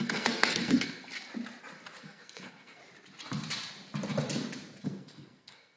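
Belgian Malinois's claws clicking and scrabbling on a slick tile floor as the dog runs after a ball, in two quick bursts, the second about three seconds in.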